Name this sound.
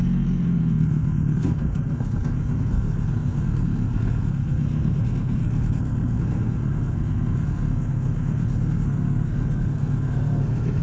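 outboard motor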